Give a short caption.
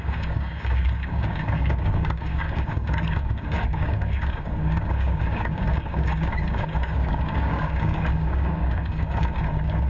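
Competition safari 4x4's engine running hard and loud, heard from inside the cabin, with frequent knocks and rattles from the vehicle jolting over rough ground.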